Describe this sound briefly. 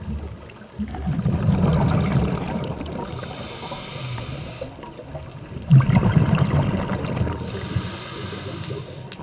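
Scuba regulator breathing heard underwater.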